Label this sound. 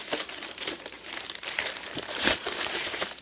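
paper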